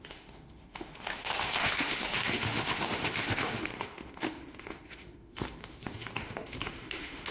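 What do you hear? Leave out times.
Rapid, rough scrubbing and scratching against the coated surface of a printed photo board, in continuous bouts.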